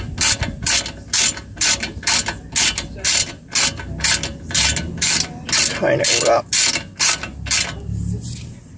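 Hand ratchet driving a 7 mm hex bit, clicking on each back-swing about twice a second while tightening a front brake caliper bolt. The clicking stops about seven and a half seconds in.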